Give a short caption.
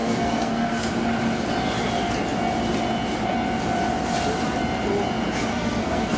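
Electric commuter train running between stations, heard from the front of the car: a steady rumble of wheels on rail with a steady hum from the traction drive and a few faint clicks.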